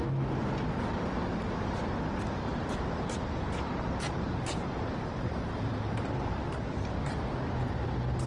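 Steady road traffic rumble with a vehicle engine humming low nearby, with scattered faint ticks over it.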